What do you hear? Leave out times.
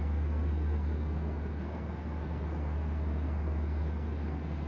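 Diesel-electric locomotive idling while standing at a platform.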